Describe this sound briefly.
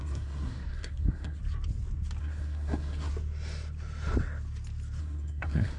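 Scattered light metal knocks and clicks as parts are handled and pushed around in a truck diesel engine's fuel-pump area, over a steady low hum.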